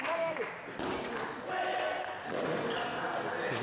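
Table tennis ball clicking off bats and the table during a rally, with voices calling out in the hall.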